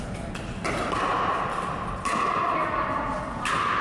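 Pickleball paddles striking a plastic ball in a rally: about four sharp pops roughly a second apart, each ringing on with echo in a large indoor hall.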